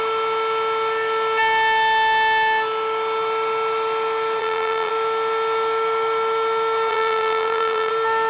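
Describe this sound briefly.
Router table with a round-over bit running at a steady high-pitched whine as small wooden pieces are fed past the bit to round over their edges.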